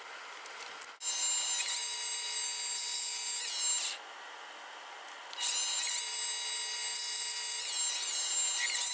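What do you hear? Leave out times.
Mini lathe cutting aluminium.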